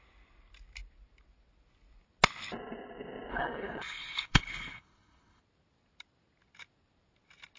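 Gunfire: the fading echo of a shot, then two sharp gunshot reports about two seconds apart with a noisy rush between them. A few faint clicks follow.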